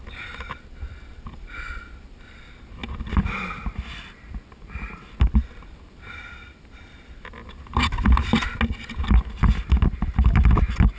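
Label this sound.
ice axe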